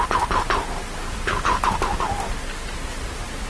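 Paintbrush dabbing acrylic paint onto a canvas: a quick run of short, faint strokes, each dropping a little in pitch, for about a second, then a second run a little later.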